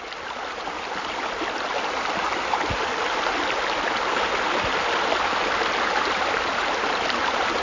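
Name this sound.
water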